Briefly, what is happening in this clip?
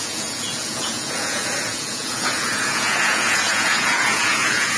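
A vacuum cleaner running with a steady rushing of air.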